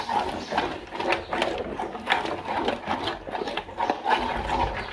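A steel spoon stirring a thick yogurt-and-spice marinade in an aluminium bowl, with a quick, uneven run of scrapes and taps of the spoon against the metal.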